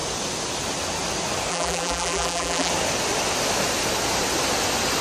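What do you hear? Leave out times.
Steady rushing of a small waterfall pouring down a rock face into a pool, an even noise of falling water with no distinct events.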